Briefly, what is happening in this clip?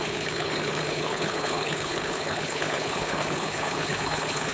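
Freshly rebuilt Mercedes-Benz OM366 inline-six diesel engine running steadily at idle on its test run.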